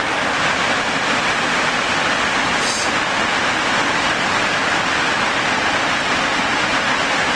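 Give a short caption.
Snoqualmie Falls, a large waterfall in full flow, making a loud, steady rushing roar of plunging water.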